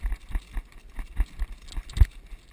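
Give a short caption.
Bicycle rattling and jolting as it is ridden over railroad ties and ballast, with irregular knocks.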